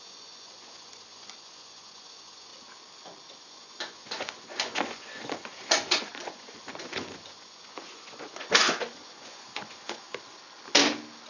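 Bengal kitten's claws scrabbling and scratching on fabric sofa covers as it climbs over the arm and back. It makes a run of short scratchy rustles and knocks, loudest about eight and a half and ten and a half seconds in.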